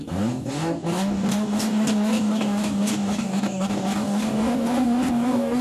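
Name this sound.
car engine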